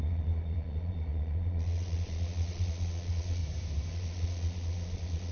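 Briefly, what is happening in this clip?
Lake State Railway diesel freight locomotives drawing near with a steady, deep engine rumble.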